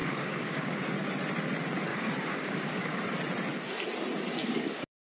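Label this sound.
rain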